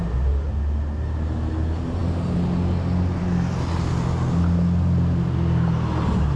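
Engine of a tuk tuk running close by with a steady, low, even-pitched drone, over the noise of passing road traffic.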